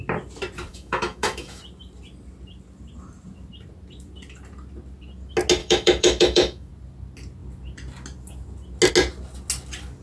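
A metal spoon clinking and scraping against a glass mason jar and a metal pot as thick pot pie filling is spooned out of the jar. A rapid run of about eight ringing clinks comes about six seconds in, and another short clatter about nine seconds in.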